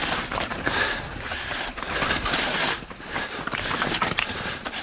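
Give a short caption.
Mountain bike descending a rocky trail: tyres crunching over loose stones and the bike rattling, a dense clatter of small knocks with a low rumble underneath.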